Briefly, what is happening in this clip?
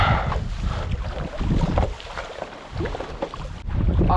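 Wind buffeting the microphone over the splash and slosh of water around a stand-up paddle board and its paddle.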